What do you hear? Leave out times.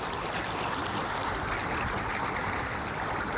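Stream current running steadily: an even, continuous rush of flowing water.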